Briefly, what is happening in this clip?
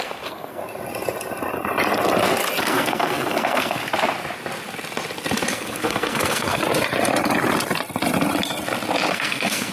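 Mountain bike tyres crunching and clattering over loose rock, full of rapid crackling clicks, swelling and fading several times as riders come through.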